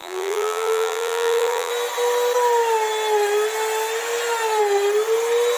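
Compact trim router switching on and spinning up to a steady high whine, then cutting across the end grain of a tree-trunk round in a flattening sled; its pitch sags slightly twice as the bit takes wood.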